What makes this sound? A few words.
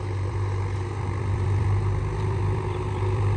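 tractor engine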